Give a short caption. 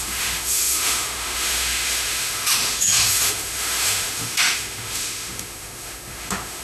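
Light, scattered clicks and taps of small tools and phone parts being handled on a workbench during a smartphone repair.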